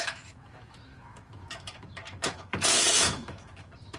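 Cordless driver with a socket running in a loud burst of under a second about three seconds in, backing out a blower housing bolt on a Predator 212cc engine. The tail of another short burst is heard at the very start, with light clicks from handling the tool and bolts in between.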